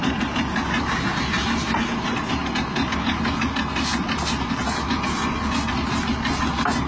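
Small boat engine idling with a steady low rumble, with faint clicks and a brief squeak about seven seconds in.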